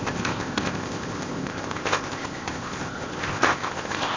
Hong Kong, Kennedy Town, 西環 - Kennedy Town promenade at night
This recording was taken at night along the promenade in Kennedy Town. There are a lot of skateboarders riding about.